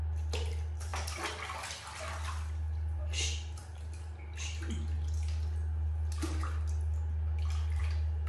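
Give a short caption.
Water splashing and sloshing in a plastic tub as a baby macaque is bathed and moves about in it, in irregular bursts, over a steady low hum.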